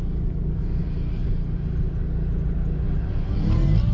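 Dodge Viper SRT's 8.4-litre V10 idling, a steady low rumble heard from inside the cabin. Near the end a second car, an Ariel Atom, passes close by on the track, its engine rising quickly in pitch under acceleration.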